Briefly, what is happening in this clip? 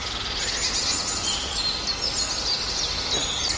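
Several small songbirds singing at once: overlapping chirps and quick rattling trills, over a steady outdoor background with a faint low rumble at times.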